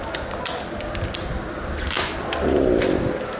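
Clear protective plastic film being peeled off a Hollyland Lark M2 charging case, with handling of the plastic case: scattered small clicks and crackles, one sharper click about two seconds in.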